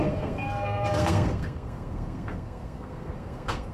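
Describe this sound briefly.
Door-closing chime of a JR East E231 series commuter car, a repeating two-tone chime.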